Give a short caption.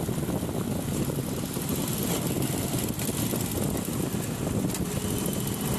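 Motorcycle riding along a road: the engine runs steadily under a constant low rumble of wind and road noise.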